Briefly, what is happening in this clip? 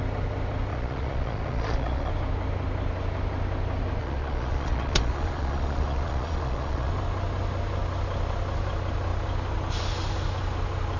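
Heavy diesel engines of a Kenworth log truck and a log loader running steadily, with short hisses of released air from the truck's air system.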